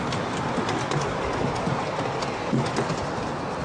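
Miniature steam locomotive and its train running towards the listener, a steady rumble and hiss with sharp metallic clicks from the wheels: one about a second in and a close pair near three seconds.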